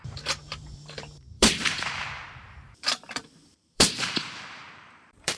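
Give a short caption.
Suppressed .300 Winchester Magnum bolt-action rifle firing several sharp shots, each trailing off in a long echo.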